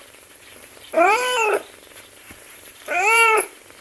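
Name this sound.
cat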